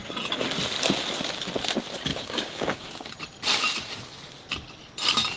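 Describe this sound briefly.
Irregular clatter of knocks and clinks, like hard objects being handled and set down.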